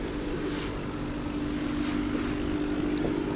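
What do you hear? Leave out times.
Steady motor drone, a hum of several even tones that holds unchanged, over light water and wind noise, with a couple of brief hisses.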